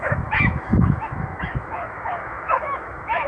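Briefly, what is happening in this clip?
Many short animal calls, repeated in quick succession.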